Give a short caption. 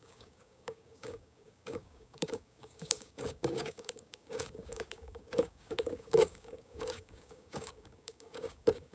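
Thick slime made with fake snow being squeezed and kneaded by hand close to the microphone.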